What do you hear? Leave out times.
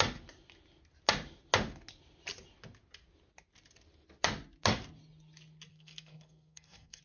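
Hammer driving a steel punch against the laminated iron core of a small transformer held in a bench vise: a series of irregular, sharp metal taps.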